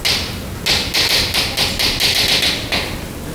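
Chalk tapping and scratching on a chalkboard as a word is written: a quick run of about a dozen short, sharp clicks, crowded together in the middle and stopping about three-quarters of the way through.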